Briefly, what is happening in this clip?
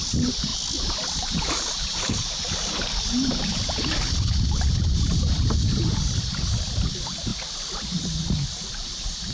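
Kayak on a river: water rushing and splashing around the hull.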